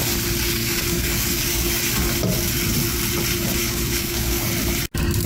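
Couscous mixed with stew sizzling faintly in a frying pan while it is stirred with a wooden spatula, with one light knock of the spatula on the pan about two seconds in. A faint steady hum runs underneath.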